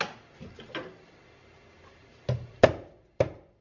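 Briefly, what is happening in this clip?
A few light clicks and several sharp knocks of cups and barista tools being handled on the espresso machine and counter.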